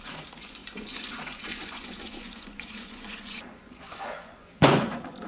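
Diesel fuel pouring steadily from a metal jerry can through a funnel into a diesel heater's plastic fuel tank, for about four seconds. About four and a half seconds in, one sharp, loud thump.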